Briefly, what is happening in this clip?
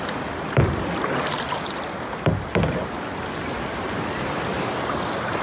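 Water lapping and sloshing around a plastic paddleboard on a calm sea.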